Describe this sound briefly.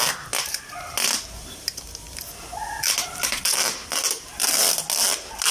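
Knocks and scrapes as a plastic fiber optic splice closure and a concrete block are handled on concrete.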